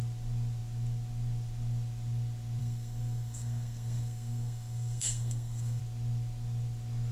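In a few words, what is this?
hum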